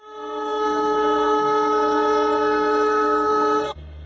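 Train horn sounding one long, steady blast of several tones together, swelling up just after the start and cutting off sharply just before the end.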